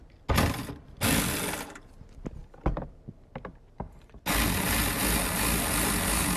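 ACDelco cordless electric ratchet spinning a socket to back out a hood latch bolt: two short bursts, then a longer run of nearly three seconds starting about four and a half seconds in.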